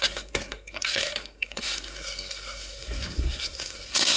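Metal spoon clicking and scraping against a bowl while stirring a thick cream cheese mixture, then quieter, with a dull knock and a short rustle near the end.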